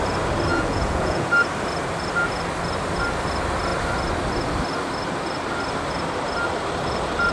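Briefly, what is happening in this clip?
A parade of fire trucks rolling slowly past, with engines running and tyres on the road.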